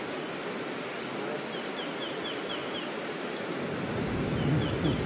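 Outdoor background hiss with a bird calling two quick series of short, high, falling notes, about five a second, the first about two seconds in and the second near the end.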